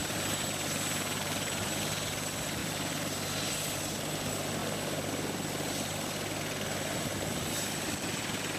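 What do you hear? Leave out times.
Bell 412 twin-turbine helicopter running steadily on the ground with its rotor turning, doing final checks before take-off: a steady high turbine whine over the rotor's low drone.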